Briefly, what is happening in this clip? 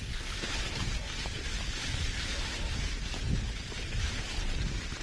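Tyres of a rigid steel Marin Muirwoods bike rolling fast over a trail thick with dry fallen leaves: a steady crackling rush, with low thumps and rattles as the unsuspended bike hits bumps and roots. Wind buffets the microphone, and a few short squeaks stand out now and then.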